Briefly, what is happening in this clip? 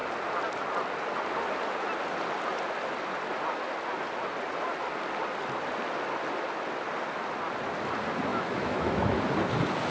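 Sea surf washing over a rocky shoreline: a steady wash of water.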